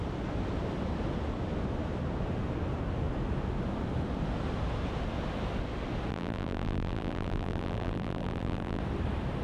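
Swollen mountain stream rushing loudly and steadily over rocks, running high and fast after rain.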